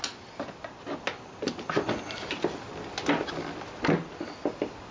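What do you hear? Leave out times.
Irregular clicks, taps and knocks of a hard plastic motorcycle side panel being handled and pressed back into place against the frame of a Kawasaki KLR650.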